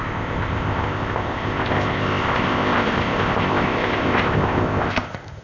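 Minivan driving on a snow-covered road: a steady engine hum and tyre noise that grow louder as it approaches, then cut off suddenly about five seconds in.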